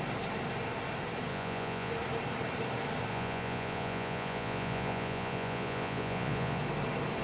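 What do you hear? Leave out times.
Steady engine hum and road noise inside a truck cab, rolling slowly in heavy freeway traffic.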